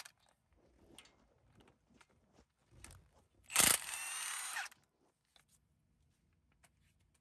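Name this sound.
impact wrench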